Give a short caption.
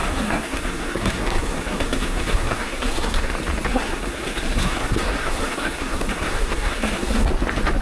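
A mountain bike rattling and clattering over a rough dirt singletrack, with wind buffeting the microphone as a loud, continuous low rumble.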